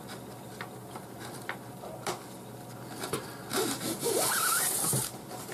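Nylon 550 paracord rubbing and sliding against itself as a strand is pulled through a knot loop: faint handling clicks, then a longer hissing rub of cord on cord about four seconds in.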